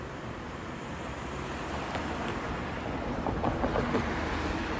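Wind rumbling on the microphone over a steady outdoor hiss of distant road traffic, swelling over the first few seconds, with a few faint taps in the second half.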